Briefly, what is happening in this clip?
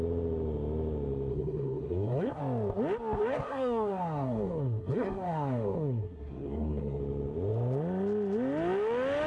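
Lotus Evora's 3.5-litre V6 through a sports-tuned exhaust, heard from inside the cabin and sped up, which raises its pitch.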